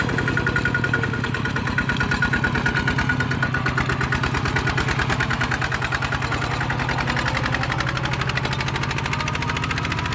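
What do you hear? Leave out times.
Single-cylinder diesel engine of a two-wheel walking tractor chugging steadily under load as it drags a trailer through deep mud.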